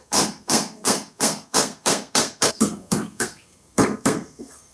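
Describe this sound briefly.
Small hammer driving short nails through a metal strip into the head of a coconut coir broom.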